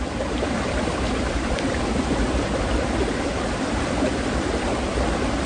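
Small mountain stream running over rocks: a steady rushing trickle, with one faint click about one and a half seconds in.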